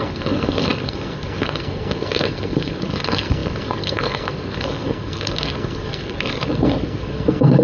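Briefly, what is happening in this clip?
Silicone spatula stirring flaked cod into mashed potato in a stainless steel bowl: soft squelching of the mash and faint scraping on the bowl.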